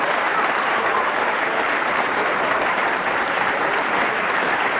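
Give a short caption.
A crowd applauding.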